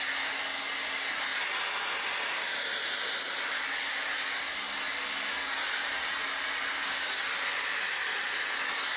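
Handheld hair dryer running steadily during blow-drying, a rush of air over a steady low motor hum, swelling louder twice as the dryer is moved about the head.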